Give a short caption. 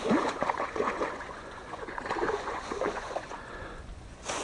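Water splashing in irregular bursts as a koi carp, shot with a bowfishing arrow, thrashes at the surface.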